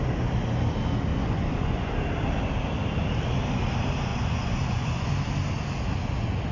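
Steady outdoor background noise: a low, even rumble of distant traffic with no distinct events.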